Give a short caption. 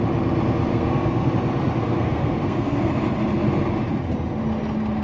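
A 2011 NABI 40-SFW transit bus's Cummins ISL9 diesel engine and ZF Ecolife automatic transmission, heard from inside the bus while it runs.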